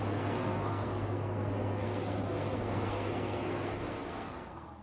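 A heavy multi-trailer road train driving past at speed: a steady deep diesel engine drone under the rush of its many wheels and trailers, dying away in the last second.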